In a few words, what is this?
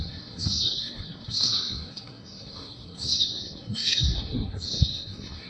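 bird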